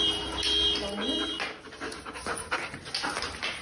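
German Shepherd panting while tugging on a braided rope toy, with a run of irregular scuffs and clicks from the struggle in the second half.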